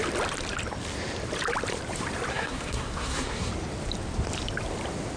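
Lake water sloshing and splashing around a person's legs as he wades slowly in chest waders, with small, irregular splashes.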